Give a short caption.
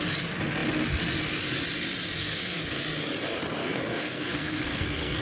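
Electric radio-controlled drift car on a D-Like Re-R Hybrid chassis drifting on asphalt, its hard plastic tyres hissing and scraping as it slides.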